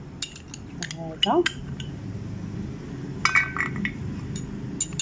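A metal spoon clinking against a glass tumbler and a ceramic plate as water-soaked almonds are scooped out and tipped onto the plate: scattered clinks, with a cluster about three and a half seconds in that rings briefly.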